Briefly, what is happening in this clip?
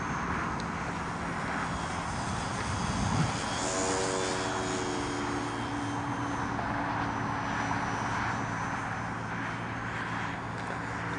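Electric motor and propeller of a ParkZone Spitfire RC model plane droning steadily as it flies overhead, with wind buffeting the microphone.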